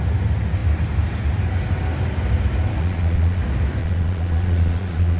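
Steady low rumble of a freight train of ethanol tank cars rolling past, with road traffic mixed in.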